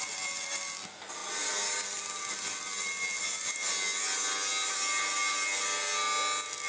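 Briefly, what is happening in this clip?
Stick-welding arc from a coated electrode welding a steel hinge onto a steel frame, a loud, steady hiss.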